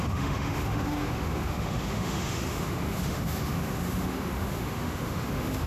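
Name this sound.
traffic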